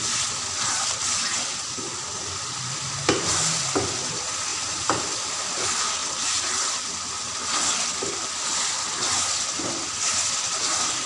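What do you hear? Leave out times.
Minced mutton and green peas sizzling in oil in a non-stick pan, with short scrapes and taps of a spatula stirring them again and again. This is the bhuna stage, the mince being fried down well before water is added.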